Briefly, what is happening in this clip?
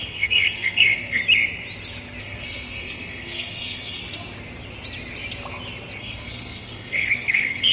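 Hot oil sizzling and crackling around batter-coated paneer pieces deep-frying in a pan.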